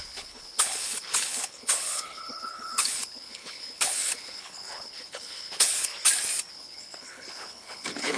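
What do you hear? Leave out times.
Aerosol spray paint can hissing in a series of short bursts as steel brackets are sprayed.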